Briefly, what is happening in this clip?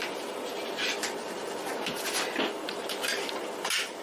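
Hands taping a print down onto a paper mat board with a handheld tape dispenser: scattered small clicks and taps, with soft rubbing as the tape is pressed flat. A faint steady hum runs underneath.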